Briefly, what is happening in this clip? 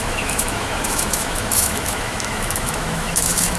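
Faceted glass crystal teardrop beads clicking lightly against each other as they are handled in a palm: scattered small ticks over a steady background hiss.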